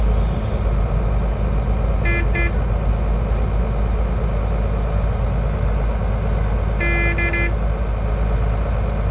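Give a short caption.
Heavy diesel earthmoving machinery running steadily.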